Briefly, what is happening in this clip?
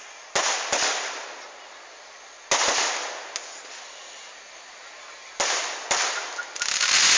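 Fireworks going off.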